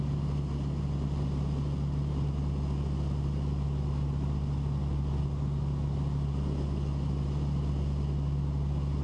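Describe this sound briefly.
Light aircraft's engine and propeller droning steadily in flight, heard inside the cockpit.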